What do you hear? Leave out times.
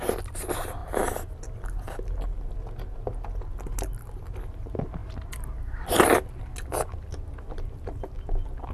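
Close-miked chewing and wet mouth clicks of a person eating with their fingers, broken by several louder crunchy bites.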